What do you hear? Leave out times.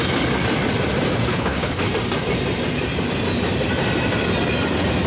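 Freight train of covered hopper cars rolling past, wheels clattering rhythmically over the rail joints.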